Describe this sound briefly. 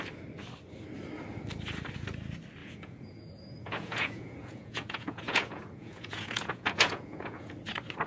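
Paper pages of a comic book being turned by hand, giving short rustles and flaps at irregular intervals.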